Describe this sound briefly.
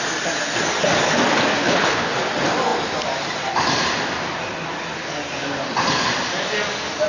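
Radio-controlled short-course trucks racing on a dirt track: a steady wash of small-motor and tyre noise that swells a couple of times as trucks pass, with voices in the background.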